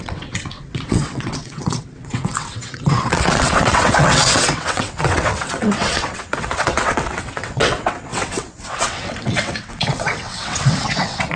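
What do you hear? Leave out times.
Two dogs, a pug and a Pekingese, eating beef from raised bowls: steady wet chewing, licking and small clicks of teeth and food against the bowls, louder in two short stretches.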